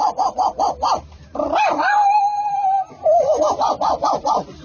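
A man imitating a small dog with his voice: quick runs of high yips, about five a second, broken in the middle by one long held whine.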